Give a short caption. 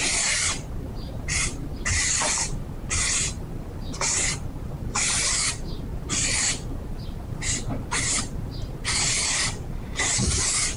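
Marker drawing on paper.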